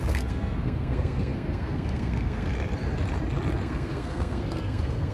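Steady low rumble of outdoor street ambience, with a brief click just after the start.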